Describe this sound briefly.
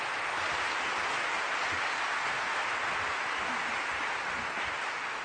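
Audience applauding.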